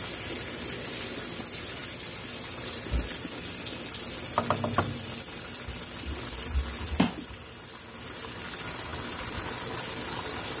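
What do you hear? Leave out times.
Kenmore 80 Series direct-drive top-loading washer filling its tub with water for the wash, a steady rush of water.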